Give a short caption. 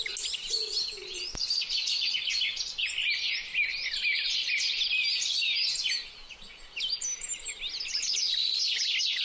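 A dense, continuous chorus of small songbirds chirping and twittering.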